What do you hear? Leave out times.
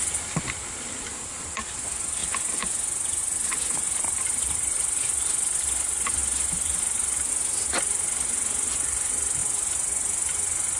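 Insects, cricket-like, chirring steadily and high-pitched.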